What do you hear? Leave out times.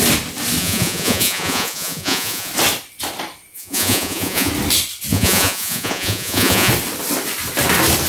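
Unpacking a parcel: plastic wrap and packing tape pulled and torn off a cardboard box.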